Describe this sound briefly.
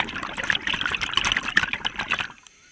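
Scuba diver breathing through a regulator, heard underwater: four long bursts of bubbling crackle as each exhalation's bubbles rush up past the microphone, with quieter pauses for the inhalations between them.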